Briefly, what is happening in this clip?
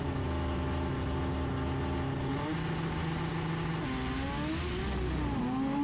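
Drag race car's engine heard from inside the cockpit during a run, loud. Its pitch holds steady in stretches, dips sharply and climbs again as revs change through the gears.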